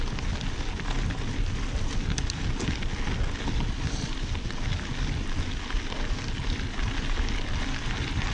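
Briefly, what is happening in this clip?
Mountain bike rolling along a gravel dirt road: steady crackling crunch of knobby tyres on loose gravel, with wind rumble on the microphone.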